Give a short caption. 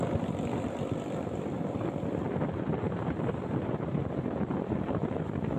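Steady wind rushing over the microphone mixed with engine and tyre noise from a moving vehicle.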